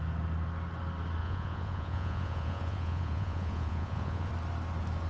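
Bobcat skid steer's engine running steadily while driving a 72-inch EZ Mow brush cutter attachment: a steady low hum with fainter, higher steady tones above it.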